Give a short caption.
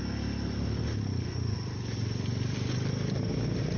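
Vehicle engine running while driving, its pitch rising and falling a few times, with a steady high-pitched whine over it.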